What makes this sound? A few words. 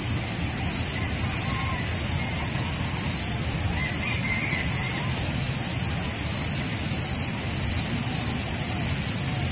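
junglefowl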